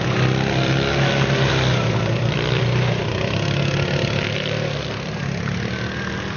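Yamaha Rhino 660 UTV's single-cylinder engine running under throttle as it drives off over sand, its sound fading steadily as it pulls away.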